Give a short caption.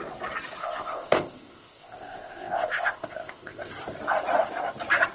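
Wooden spoons stirring and scraping seasoning in nonstick cooking pots, with irregular clicks and knocks of spoon against pan, over a faint sizzle of the seasoning frying.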